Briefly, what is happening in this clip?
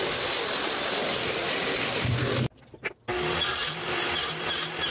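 Table saw running and cutting wood, with many sharp knocks and clatters from handling the boards.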